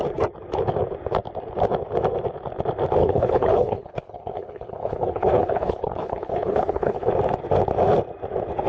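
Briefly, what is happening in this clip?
Muffled rush and churn of a stream's flowing water heard underwater through a camera's waterproof housing, with scattered small clicks and knocks.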